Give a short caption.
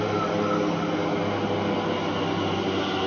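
Greater Anglia Class 720 Aventra electric multiple unit running past at the platform, its traction motors giving a steady multi-tone whine over wheel-on-rail noise.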